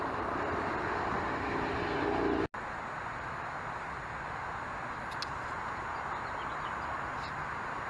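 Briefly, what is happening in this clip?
Steady rumble and hum inside an Amtrak passenger car.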